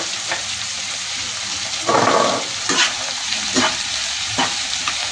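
Garlic, onion and tomatoes frying in hot oil with a steady sizzle. A spatula stirs and knocks against the pan several times, with a brief louder burst of sizzling and scraping about halfway through.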